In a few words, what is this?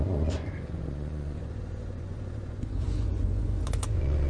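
car engine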